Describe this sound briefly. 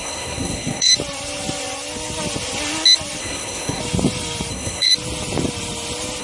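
Dragonfly KK13 quadcopter's brushless motors and propellers humming as it descends on return-to-home and lands automatically, growing louder as it comes down close.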